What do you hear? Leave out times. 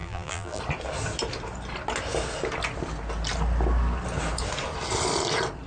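Eating at a table: fish cakes being bitten and chewed, with small clicks of forks, spoons and a ladle against bowls and a pot, and light dripping of broth.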